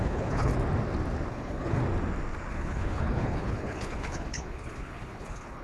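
Wind buffeting the helmet-mounted microphone, with tyre and road noise, as the e-bike rides along a paved street. It fades steadily over the last few seconds as the bike slows.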